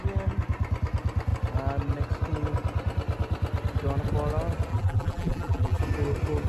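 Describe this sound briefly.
A Royal Enfield motorcycle engine running under way, a fast, even low thumping.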